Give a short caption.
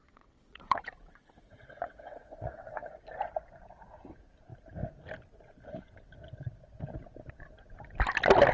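Underwater knocks and bumps, muffled as heard from a camera under water, as a spearfisher struggles with a speared Atlantic salmon.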